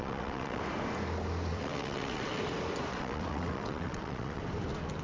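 A car engine running steadily at low revs amid street traffic noise.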